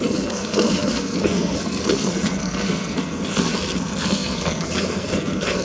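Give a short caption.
Hand-milking a sheep.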